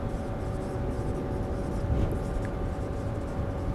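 Marker pen writing on a whiteboard: faint, short scratchy strokes one after another, with a faint steady hum underneath.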